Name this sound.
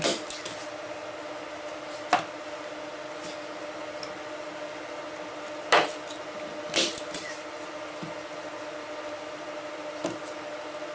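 staple gun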